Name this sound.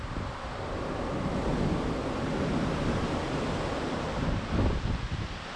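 wind and waves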